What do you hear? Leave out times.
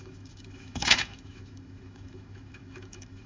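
Hands tying macrame cord knots: faint rustling of the cord and small ticks.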